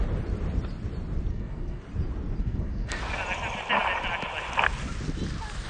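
Wind buffeting the microphone of a body-worn camera in a steady low rumble. A brighter, higher noise joins it for about two seconds, starting about three seconds in.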